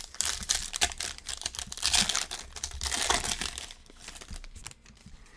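A 2020 Panini Select football card pack's foil wrapper being torn open and crinkled by hand, a dense crackling that is loudest in the middle and dies away about five seconds in.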